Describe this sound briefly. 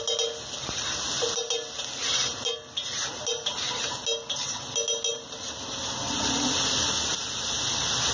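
Chopped onions, tomato and spices sizzling in oil on a flat griddle.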